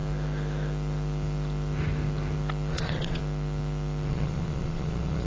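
Steady electrical hum at a fixed pitch, with a faint click about two and a half seconds in.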